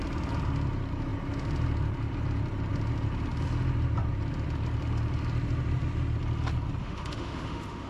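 Boat's outboard motor running steadily at low speed, then dying away near the end.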